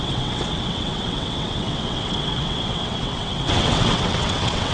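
A steady, high-pitched insect chorus drones on, with a wood campfire crackling softly underneath. About three and a half seconds in, the fire becomes louder, with more crackles and pops over a hiss.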